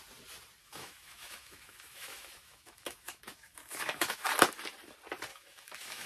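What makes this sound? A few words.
packaging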